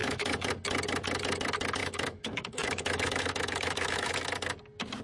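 Electric typewriter typing in fast runs of keystrokes over the steady hum of its motor, with brief pauses about a half, two and a half and four and a half seconds in.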